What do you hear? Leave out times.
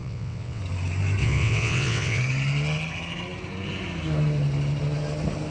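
Sports car engines pulling away one after another off a ferry ramp: a Ferrari's engine rises as it passes.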